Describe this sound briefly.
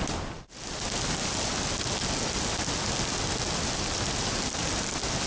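Rain falling steadily.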